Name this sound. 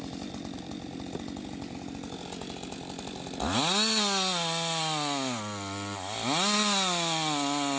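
chainsaw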